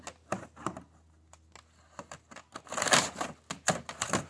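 A dog splashing in a shallow pool of water: quick, irregular splashes and clicks that thin out to a lull about a second in, then grow busy and louder from about three seconds in.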